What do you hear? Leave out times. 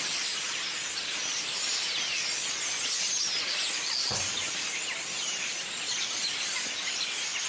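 A large flock of small birds chirping and twittering all at once, many overlapping calls forming a steady high chatter.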